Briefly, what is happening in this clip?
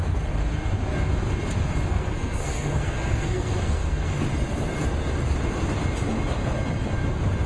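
Autorack freight cars rolling past close by: a steady rumble of steel wheels on the rails with rail clatter, and a few brief high wheel squeals scattered through the passage.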